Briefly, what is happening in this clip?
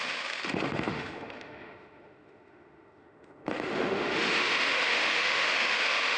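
Fireworks display.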